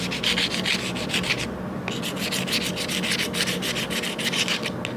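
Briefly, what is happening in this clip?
Steel kitchen knife blade rubbed rapidly back and forth on sandpaper wrapped over a ruler, a dense gritty scraping: the dull knife is being sharpened on both sides.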